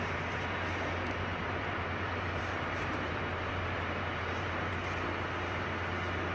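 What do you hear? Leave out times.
Loud steady roar at a land drilling rig, with a strong low hum underneath and no letup.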